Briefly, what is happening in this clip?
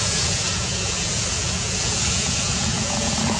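Steady outdoor background noise, a low rumble under a hiss.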